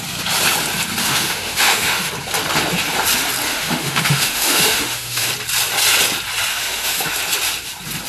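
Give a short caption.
African elephants splashing and sloshing in a shallow muddy waterhole: repeated splashes of water and mud, one after another.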